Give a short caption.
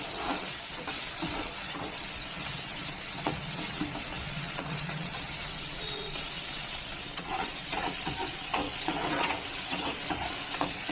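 Chopped onions frying in hot oil with cumin seeds in a steel kadai.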